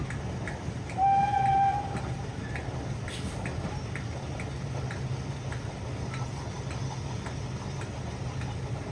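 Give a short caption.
Train running on rails: wheels clicking over the rail joints above a steady low rumble.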